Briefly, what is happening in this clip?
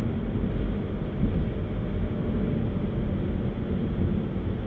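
Mini Cooper S 2.0-litre turbo engine and tyre noise, heard from inside the cabin as the car drives at a steady pace. It is a steady low drone with no sudden sounds.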